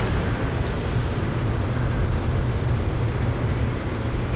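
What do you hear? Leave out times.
Scania R580 truck's V8 diesel engine running steadily.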